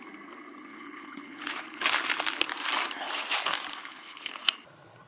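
Dry grass and brush crunching and crackling for about three seconds, starting about one and a half seconds in and cutting off abruptly, over the faint trickle of a small stream.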